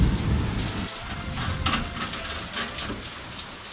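Steady rain falling, with a low rumble of thunder in the first second.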